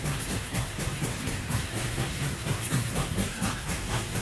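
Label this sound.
steam locomotive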